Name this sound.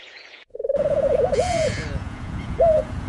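tiger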